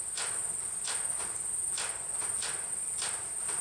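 Steady high-pitched drone of insects, with a sharp click repeating about every two-thirds of a second.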